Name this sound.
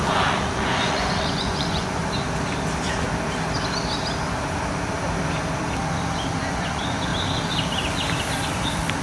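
bells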